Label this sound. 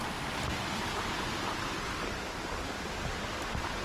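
waterfall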